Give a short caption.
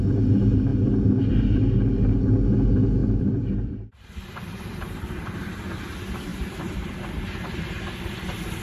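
R12 steam rotary snowplow at work, heard close up as a loud, deep, steady drone.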